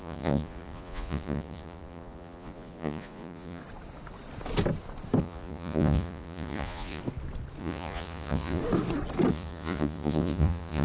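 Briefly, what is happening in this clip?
Sea water slapping against a plastic sit-on-top kayak hull, with irregular knocks and splashes from the paddle and from moving about on the boat.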